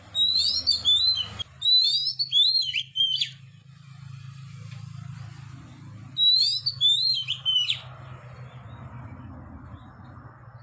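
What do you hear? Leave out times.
Oriental magpie-robin singing loudly in about seven bursts of rapid, high, falling whistled notes with short pauses between them, over a low steady hum.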